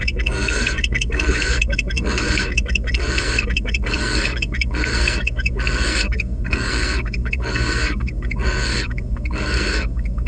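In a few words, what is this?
barn owl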